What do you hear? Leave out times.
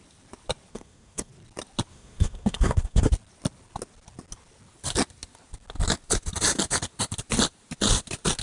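Oberian goats browsing Scotch broom: stems snapping and tearing as they bite, with crisp chewing.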